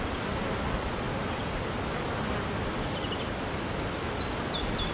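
Reed-bed ambience: a steady rustling hiss, with a short, very high insect buzz about two seconds in. A few brief, faint high bird chirps follow in the second half.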